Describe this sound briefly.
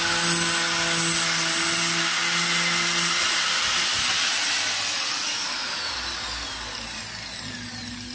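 Handheld angle grinder with a cutting disc running and cutting through a fluted wall panel.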